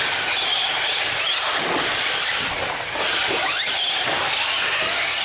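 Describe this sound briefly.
Several electric radio-controlled cars racing: overlapping high motor whines rise and fall as they speed up and slow down, over a steady hiss.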